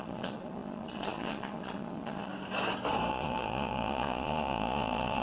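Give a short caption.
Masking tape and vinyl stencil being peeled and crumpled off an airbrushed tumbler: soft rustles, crinkles and light ticks.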